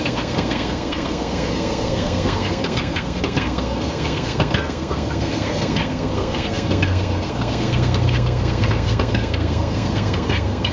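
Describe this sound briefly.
Fried rice sizzling in two woks over gas wok burners, with metal ladles repeatedly scraping and clanking against the pans.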